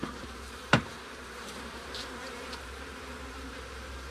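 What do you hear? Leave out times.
Honey bees buzzing steadily from an open hive.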